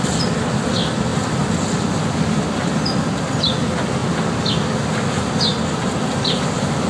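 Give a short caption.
Swarm of honey bees buzzing steadily around a hive.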